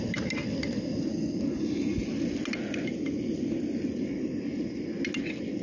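Steady low rushing background noise, with a few light clicks and taps of a spoon against a container: a pair early on, one about two and a half seconds in, and a close pair near the end.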